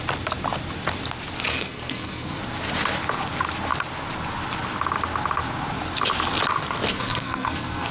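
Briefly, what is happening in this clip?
Guinea pigs chewing pieces of carrot: irregular crisp crunches and clicks of their teeth.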